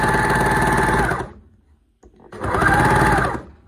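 Overlocker (serger) stitching and trimming the edge of a fabric insert in two short runs. It runs for almost two seconds, stops, then runs again for about a second and stops.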